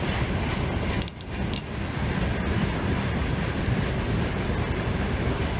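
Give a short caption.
A long freight train of loaded open wagons rolling past, its wheels clicking over the rail joints in a steady clatter.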